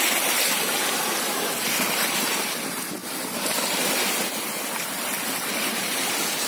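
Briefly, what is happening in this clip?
Small waves washing and breaking in the shallows at the shoreline.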